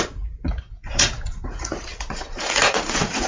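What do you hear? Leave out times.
Trading-card box packaging being torn open and crinkled, with a few sharp crackles along the way.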